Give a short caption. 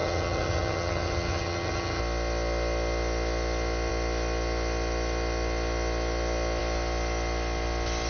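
Harbor Freight McGraw 8-gallon 1.5 HP oil-free air compressor running steadily, its motor and pump refilling the tank.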